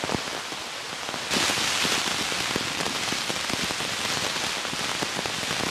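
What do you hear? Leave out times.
Steady rain falling, with many separate drops striking close by over an even hiss.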